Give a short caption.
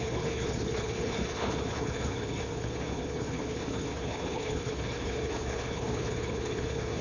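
Kintetsu 22000 series electric train moving off and passing close by, its wheels clacking over rail joints and points in an uneven run.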